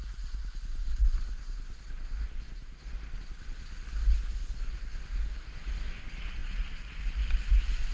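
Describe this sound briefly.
Wind buffeting the microphone of a body-worn camera on a skier moving downhill, a low rumble that swells in irregular gusts, over a steady hiss of skis sliding on snow.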